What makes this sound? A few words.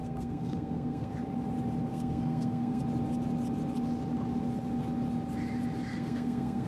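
machine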